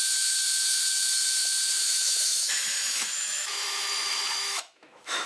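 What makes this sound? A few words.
drill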